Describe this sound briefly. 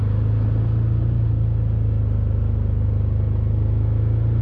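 Side-by-side UTV engine running steadily while driving on a dirt track, its drone stepping up in pitch a few times as the vehicle picks up speed.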